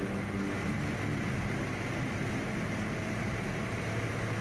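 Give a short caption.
Steady road and engine noise inside a car cabin at highway speed.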